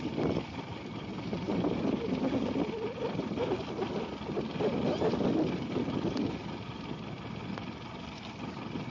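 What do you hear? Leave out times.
Steady, uneven rumbling noise aboard a small boat on choppy river water.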